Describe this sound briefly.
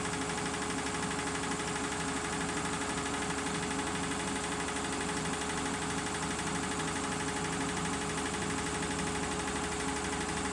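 FORTEVER multi-needle computerized embroidery machine.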